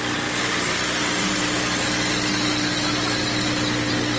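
Diesel engines of fire trucks running steadily as they crawl past at close range, a constant low engine hum, under an even hiss of rain.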